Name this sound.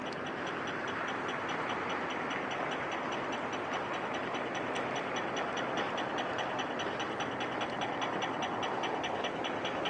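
crossing signal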